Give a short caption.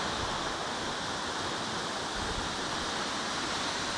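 A vertical plunge waterfall about 30 m high, its water falling down a near-vertical rock wall and breaking into spray: a steady rushing of water.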